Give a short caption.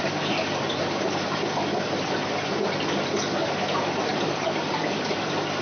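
Aquarium water trickling and bubbling steadily.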